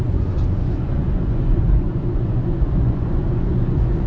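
Steady low rumble of a moving vehicle, even throughout with no distinct events.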